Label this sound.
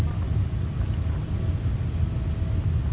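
jet engine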